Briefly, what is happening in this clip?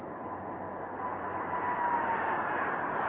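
Twin-engine jet airliner landing.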